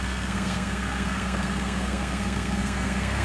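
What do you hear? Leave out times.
Lada Niva's engine running steadily at low revs as the 4x4 crawls over rough off-road ground.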